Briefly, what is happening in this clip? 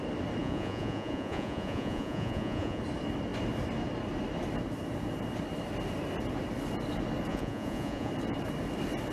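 New York City subway train running at speed, heard from inside the car: a steady, loud rumble and rattle of wheels on track.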